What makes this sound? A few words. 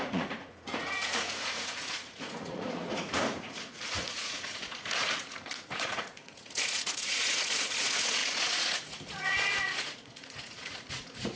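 cat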